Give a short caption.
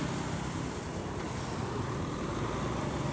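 Kubota 6040 tractor's diesel engine running steadily under load while pulling a rotary tiller through wet paddy mud.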